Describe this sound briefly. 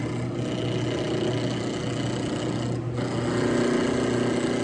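Wood lathe spinning a square bocote blank while a turning tool cuts off its corners: a steady rasping scrape over the motor's hum.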